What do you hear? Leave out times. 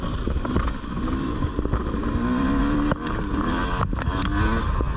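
Dirt bike engine revving up and down again and again as the rider races, its pitch climbing and dropping with each change of throttle and gear, over a steady low rumble.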